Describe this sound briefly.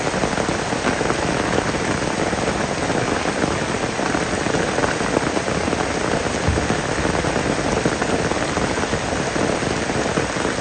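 Heavy rain falling steadily, an even dense hiss of drops with no let-up.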